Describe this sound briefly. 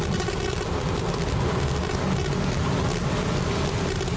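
Car driving along a street, heard from inside the cabin: a steady low rumble of engine and tyres.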